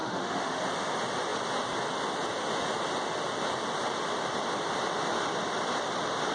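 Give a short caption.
A tall waterfall plunging into a deep gorge: a steady, even rush of falling water that does not change.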